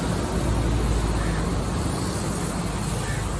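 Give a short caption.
Road traffic: cars passing on a busy multi-lane road with a steady rumble.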